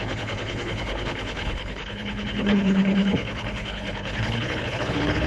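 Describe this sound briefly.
Compact track loader's diesel engine running rough and short of power, missing badly, which the owner guesses is a failed turbo.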